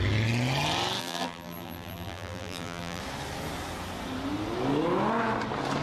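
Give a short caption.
BMW E39 M5's 4.9-litre V8 through an Eisenmann race exhaust, accelerating hard.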